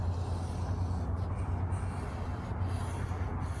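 Marker rubbing and scratching on paper as a shadow's outline is traced, over a steady low hum.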